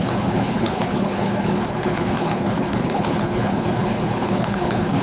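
Light, irregular clicking of an i8 mini wireless keyboard's soft silicone keys as someone types, in small clusters of taps, over a steady low hum.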